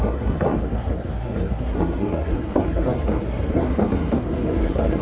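Shonan Monorail 5000 series suspended monorail train running at speed: a steady low rumble from the running gear, with a short knock about once a second.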